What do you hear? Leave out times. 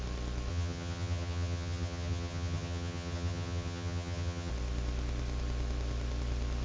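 Steady electrical hum with hiss from the recording itself. No game or crowd sound stands out.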